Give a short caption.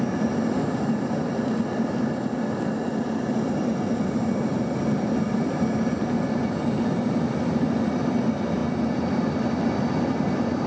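Steady cabin noise inside an Embraer ERJ-135 jet on final approach: rushing air and the low, even hum of its rear-mounted Rolls-Royce AE 3007 turbofans.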